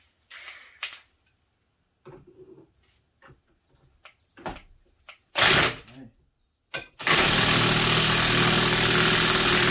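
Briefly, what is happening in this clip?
Cordless impact wrench hammering.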